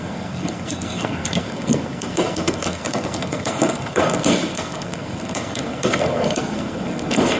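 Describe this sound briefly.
Scattered light clicks, taps and clatter of a metal pry tool and small parts against an iPhone X's frame as it is pried open and handled.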